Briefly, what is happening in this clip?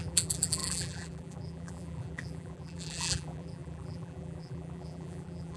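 Spray paint cans being handled and shaken.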